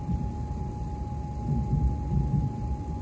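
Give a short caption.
Low running rumble of an electric commuter train heard from inside the carriage while under way, rising and falling with louder spells now and then. A thin, steady high hum runs under it.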